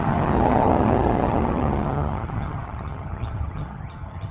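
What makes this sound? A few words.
car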